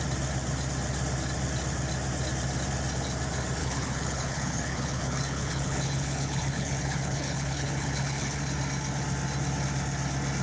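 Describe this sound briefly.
New Holland TR96 combine's diesel engine idling steadily.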